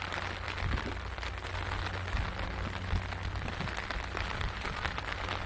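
Steady outdoor background noise: a low rumble with an even hiss and a few faint crackles, and no distinct event.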